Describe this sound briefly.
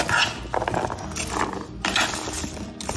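Metal spoon stirring chopped salad vegetables and fruit in a bowl.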